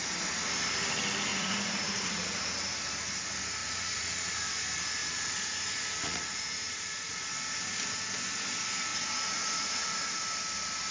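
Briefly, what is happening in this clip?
Electric hand drill running with a steady high whine while drilling into the sheet-steel cabinet of an egg incubator.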